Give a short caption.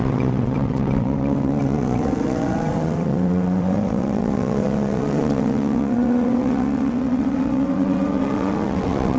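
Nissan 350Z's VQ35DE V6 through a Greddy exhaust (Greddy SP rear muffler, stock mid-pipe, Z1 stainless Y-pipe, Manzo test pipes), heard from inside the cabin with the windows up. It cruises steadily.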